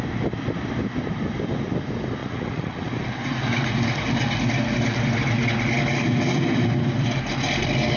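A 1969 Chevrolet Camaro SS396's 396 big-block V8, through a header-back dual exhaust, driving past with a deep rumble that grows louder as the car comes close. The sound cuts off suddenly near the end.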